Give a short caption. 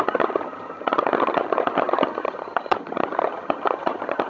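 Aerial fireworks bursting and crackling in a dense, irregular run of pops.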